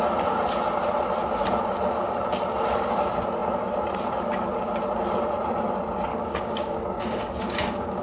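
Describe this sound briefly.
Single-serve pod coffee maker humming steadily while it preheats its water, before any coffee is dispensed, with a few faint ticks.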